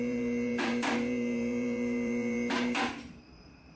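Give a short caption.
Two-post car lift's electric hydraulic pump motor running steadily as it raises a vehicle.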